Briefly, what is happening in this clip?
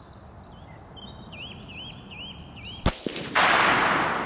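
Birds singing with short repeated whistled notes.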